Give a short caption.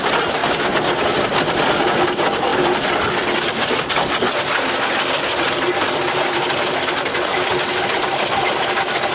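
Simex TFC 400 drum cutter head on an excavator milling tuff rock: a loud, steady grinding clatter of its pick teeth cutting stone.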